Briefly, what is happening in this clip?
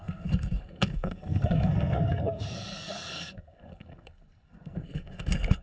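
A scuba diver breathing through a regulator underwater.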